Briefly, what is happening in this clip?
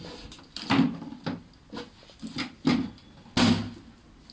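Hard plastic clicks, knocks and scrapes as the front cover panel of a water purifier is pressed and snapped into place on its housing.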